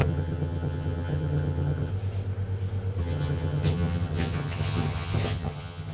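A kitten held against a man's chest purring, a low rapid rumble that stops abruptly about three and a half seconds in as the kitten starts to move. Faint rustling and a few light clicks follow.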